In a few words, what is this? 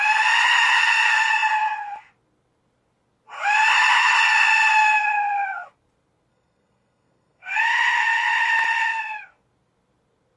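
death whistle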